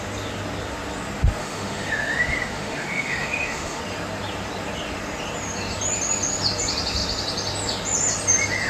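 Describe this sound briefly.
Birds singing in high, rapid trills and short chirps, in three bouts, over a steady low hum, with a couple of soft knocks.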